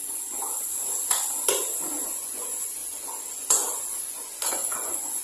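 A few short, sharp clicks of a metal spoon against steel cookware while ingredients are added to a pan, over a steady faint high hiss.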